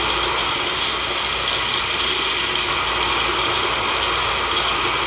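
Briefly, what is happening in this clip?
Water running steadily from a tap into a sink, an unbroken hiss and splash.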